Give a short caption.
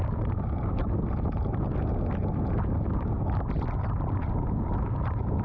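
Steady wind and road noise from a Honda Rebel 500 motorcycle riding at speed through heavy rain, with many quick taps of raindrops striking the camera.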